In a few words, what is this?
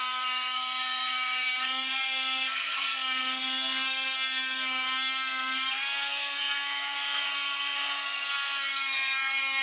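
oscillating multi-tool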